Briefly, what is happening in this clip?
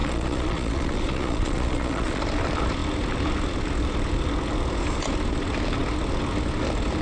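Mountain bike rolling along a dirt trail: steady tyre noise with a low hum, and wind buffeting the microphone.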